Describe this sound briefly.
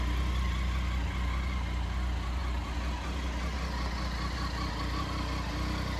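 Triumph Tiger 800 XC's three-cylinder engine idling.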